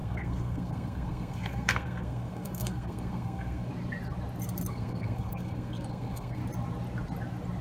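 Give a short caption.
Whole peeled potatoes set by hand into a pan of liquid.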